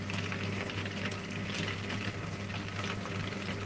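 Battered chicken pakora pieces deep-frying in hot oil in a frying pan: a steady sizzle with continual small crackles and spatters as more pieces are added to the oil.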